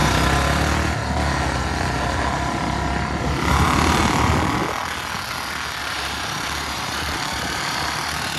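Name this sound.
motorcycle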